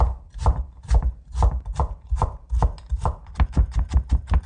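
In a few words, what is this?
knife chopping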